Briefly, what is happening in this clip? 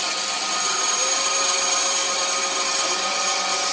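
Band saw running steadily, its blade cutting through a small piece of wood.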